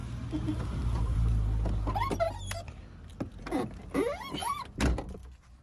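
A car door is shut with a single loud slam about five seconds in, over the low rumble of a vehicle; after the slam the outside noise drops away.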